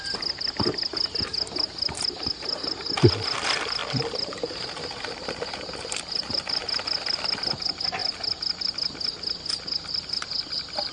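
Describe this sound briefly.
Insects chirping in a steady, fast, evenly pulsing high trill, with occasional rustles of a plastic bag and splashes of hands working in a basin of water.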